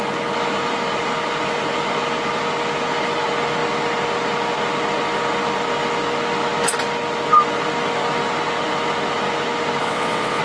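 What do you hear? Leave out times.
A steady mechanical hum on a few fixed pitches, with metal tongs clinking against a glass mixing bowl a few times as florets are dipped in batter.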